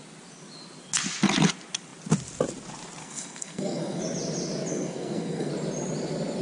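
A pre-charged pneumatic (PCP) air rifle shot: one sharp crack, followed over the next second and a half by several knocks and thuds as the shot grey squirrel falls from a wooden feeder box. Then, a little past halfway, a steadier woodland background with birds chirping.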